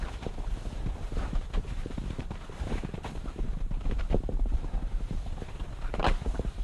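Skis scraping and clattering over bumpy spring snow, with a steady low wind rumble on the camera microphone. A louder scrape comes about five and a half seconds in.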